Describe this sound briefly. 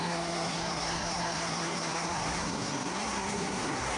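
The quad-turbocharged V16 built by Steve Morris Engines for the Devel Sixteen, running under load on an engine dynamometer with a loud, steady engine note.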